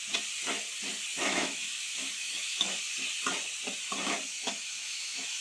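Chopped onions sizzling in hot coconut oil and ghee in a metal kadhai, frying towards golden, while a metal spoon stirs them and knocks and scrapes against the pan in quick, irregular strokes.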